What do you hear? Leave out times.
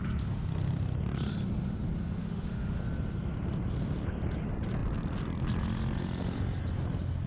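Small motorcycle engine running steadily while riding along the road, with wind rushing over the microphone.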